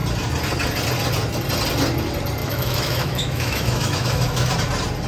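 A vehicle engine running at a steady low drone, with road noise over it.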